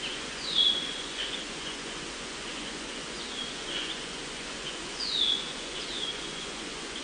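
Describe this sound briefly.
Wild songbirds calling: several short whistled notes that slide down in pitch.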